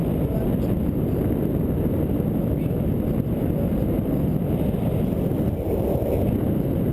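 Airflow rushing over the camera microphone of a paraglider in flight: a steady, loud low rumble.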